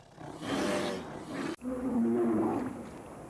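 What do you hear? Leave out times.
Bear growling and roaring in long, rough growls.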